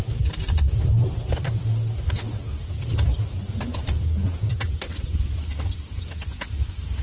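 Scattered small metal clicks and clinks of hand tools and engine parts being handled and fitted during reassembly of a Briggs & Stratton mower engine, over a low rumble.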